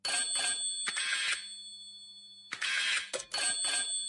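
Short bursts of bell-like ringing, about five of them, with a pause of about a second in the middle.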